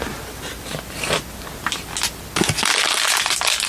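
The wrapper of a 2023 Panini Rookies and Stars football card value pack crinkling loudly as it is gripped and torn open. The crinkling starts about three seconds in, after a few faint ticks.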